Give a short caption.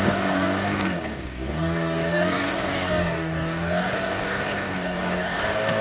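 Jeep engine revving up and down repeatedly.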